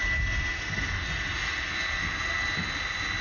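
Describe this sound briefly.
Steam locomotive Energie 507 standing with steam up.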